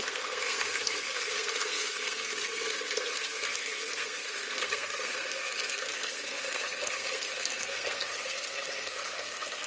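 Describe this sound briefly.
Water from a small submersible pump's hose pours and splashes into a plastic bucket over the pump's low hum.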